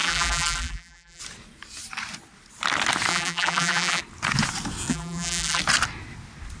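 Plastic wrapping on packs of firework rockets crinkling and rustling against cardboard as they are handled in a box, in bursts with a pause of about two seconds after the first.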